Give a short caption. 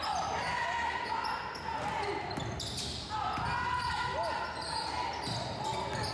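Basketball being dribbled on a hardwood gym floor during play.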